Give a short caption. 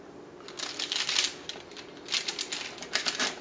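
A knife cutting a slice from a ganache-glazed chocolate mud cake on a wire cooling rack. A few light clicks come first.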